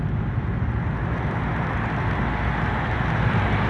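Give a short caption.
Road and engine noise heard inside a moving car at highway speed: a steady low hum under tyre hiss.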